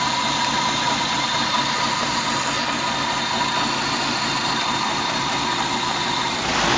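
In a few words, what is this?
car engine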